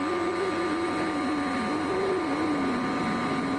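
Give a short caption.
Electric brushless motor and propeller of a foam RC plane heard from its onboard camera, running steadily as a droning whine whose pitch wavers up and down with throttle, under a constant rush of wind noise.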